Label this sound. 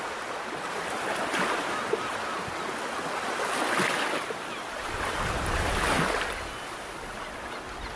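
ocean waves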